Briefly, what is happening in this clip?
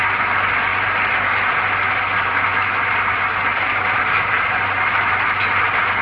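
Surface grinder taking a pass across a brake disc.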